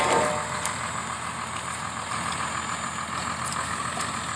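Truck-mounted borewell drilling rig's engine running steadily, with a brief louder sound in the first half-second.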